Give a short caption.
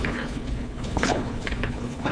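Plastic LEGO Technic pieces clicking and snapping as pins and beams are pressed together by hand, in irregular single clicks over a steady low hum.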